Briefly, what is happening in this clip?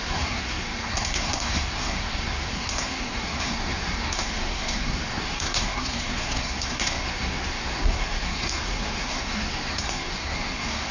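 Computer keyboard and mouse clicking: scattered, irregular key taps and clicks while settings are typed in, over a faint steady hum.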